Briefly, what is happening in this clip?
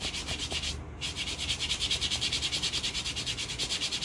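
A hand rubbing a cold wax hair-removal strip fast back and forth over the skin of the leg: a quick, even swishing in two runs.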